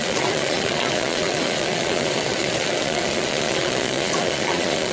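Ice maker running steadily: a low refrigeration-compressor hum under an even rushing noise, with a few faint metallic clicks as a wrench tightens the cap on the thermostatic expansion valve.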